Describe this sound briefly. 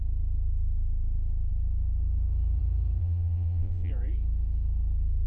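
Steady, loud low rumble of the motor yacht's diesel engine heard from the wheelhouse.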